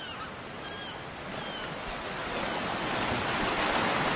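Ocean surf washing onto a sandy beach: a steady rush of breaking waves that grows louder toward the end.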